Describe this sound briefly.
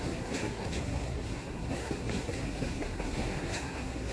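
Loaded freight wagons (boxcars and covered hoppers) rolling steadily past.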